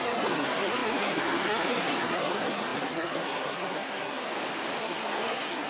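Small ocean waves washing up onto a sandy beach: a steady surf hiss with no distinct crashes.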